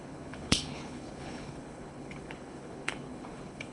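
One sharp click a little under a second in, then a few faint clicks near the end: small ball bearings being pressed by hand onto the plastic differential parts of an RC crawler axle.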